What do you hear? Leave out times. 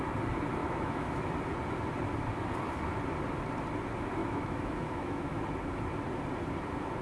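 Steady road and tyre noise inside a moving car's cabin.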